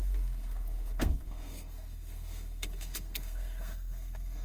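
Ford F-150 pickup's engine idling, heard from inside the cab as a steady low drone. There is a single loud thump about a second in and a few light clicks.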